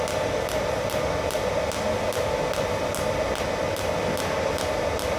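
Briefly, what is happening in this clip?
ANDELI TIG-250 series TIG welder in low-temperature (cold) pulse mode welding 3 mm stainless steel.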